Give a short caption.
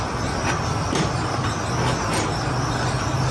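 Workshop sounds: a steady low hum of machinery with about five sharp metallic clicks and knocks scattered through, as wire and metal parts are handled at a coil-winding bench.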